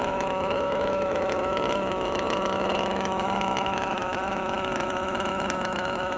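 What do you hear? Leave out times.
Remote-control model barge's motor running at a steady pitch, a buzzing whine with several overtones.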